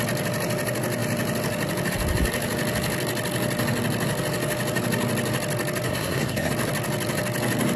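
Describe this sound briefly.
Milling machine running with a roughing end mill climb milling the side of a metal T-nut blank: a steady machining drone.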